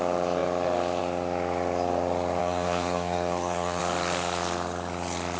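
Light single-engine propeller plane, a glider tow plane, with its piston engine running at a steady, unchanging pitch.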